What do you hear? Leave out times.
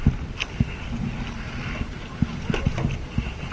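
Kayak paddling: paddle blades dipping and splashing in the water, with scattered sharp clicks and knocks over a steady low rumble.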